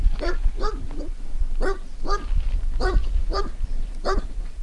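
A dog barking repeatedly, about eight short barks, often in quick pairs, over a steady low rumble.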